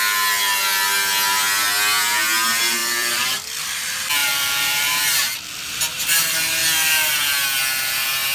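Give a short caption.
Corded angle grinder cutting into a car's sheet-metal front fender.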